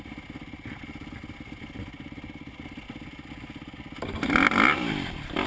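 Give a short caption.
Dirt bike engine running and revving up and down while riding slowly over gravel.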